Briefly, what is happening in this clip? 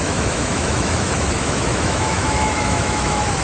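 Rushing whitewater of a steep creek: a loud, steady wash of rapids and falling water.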